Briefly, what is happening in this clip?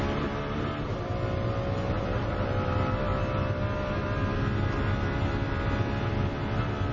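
Ferrari 599XX's V12 engine running at high revs, heard on board.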